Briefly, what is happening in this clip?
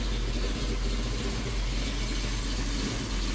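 Pickup truck's V8 engine idling steadily soon after being started, having sat for about a month.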